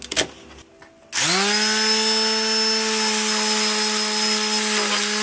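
Bosch PSM electric detail sander switched on about one and a half seconds in, spinning up quickly to a steady buzz as it sands black spray paint off a carved pine board; a couple of knocks come just before it starts.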